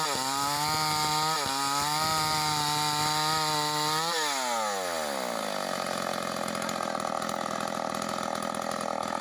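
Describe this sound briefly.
STIHL 038 two-stroke chainsaw ripping a log lengthwise into boards, running hard under load with a wavering, pulsing engine note.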